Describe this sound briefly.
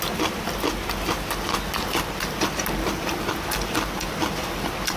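Close-miked eating: a man chewing and smacking on a mouthful of pork bulgogi, with many quick wet mouth clicks and occasional chopstick taps on the dishes.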